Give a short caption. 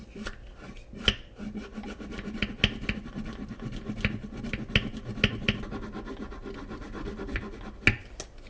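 French press plunger pumped up and down through warm milk to froth it into milk foam: quick repeated swishing, rubbing strokes with sharp clicks of the plunger against the glass and lid.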